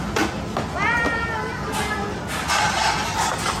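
A few sharp knocks and clinks of plastic serving dishes and their lids being handled on a tabletop, over a constant murmur of voices.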